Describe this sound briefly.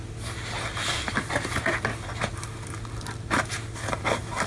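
Cardboard rustling, crackling and scratching in irregular spurts as two Norwegian Forest Cats tussle and paw at each other in a cardboard box.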